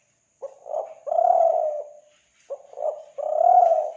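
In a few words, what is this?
spotted dove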